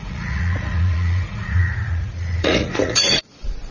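Steel spoon clinking against a bowl a few times near the end, over a low steady hum.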